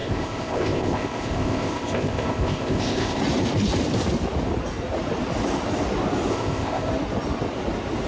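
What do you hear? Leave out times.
Mumbai local train running on the rails, a steady rumble with rattling, clattering wheel clicks.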